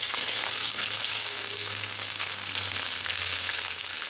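Small crucian carp frying in hot oil in a large wok, a steady sizzle with scattered crackles and pops. A metal spatula scrapes and knocks now and then as the fish are turned.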